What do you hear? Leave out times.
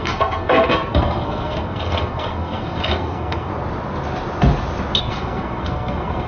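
Large porcelain floor tile being laid into place on the floor.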